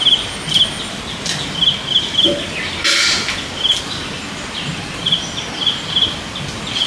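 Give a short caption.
A small bird giving short high chirps, often in twos and threes, over a quiet background.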